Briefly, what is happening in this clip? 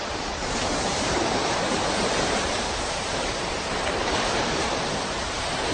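Sea surf: waves washing in and drawing back.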